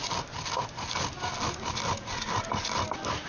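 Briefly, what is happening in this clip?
Dry-roasted whole spices (red chillies, coriander, cumin, fennel) being ground by hand to a coarse powder.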